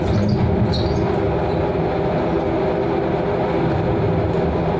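Steady mechanical drone with several held low tones and no change in level, typical of a motor vessel's engines and machinery running.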